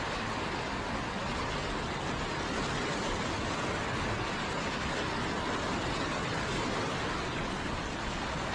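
Small waves washing in over and around shoreline rocks, a steady hiss of surf with no breaks.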